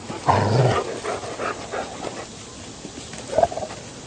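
Dogs interacting at close quarters, with short, soft dog vocal sounds: one about half a second in and a shorter one near the end.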